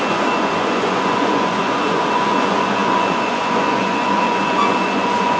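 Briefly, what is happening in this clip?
Subway train running, heard from inside the car: a steady rumble and rush from the wheels on the track.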